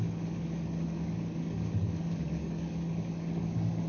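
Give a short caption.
Generator set in a soundproof canopy running at a steady speed.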